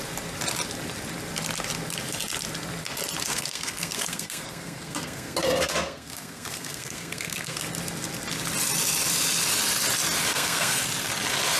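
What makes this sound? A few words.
boiling water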